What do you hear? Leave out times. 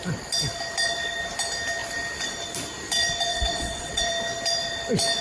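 A metal livestock bell clanking at an uneven rhythm, about ten strokes, each ringing on at the same pitch. A few short, low sounds that fall in pitch come in underneath.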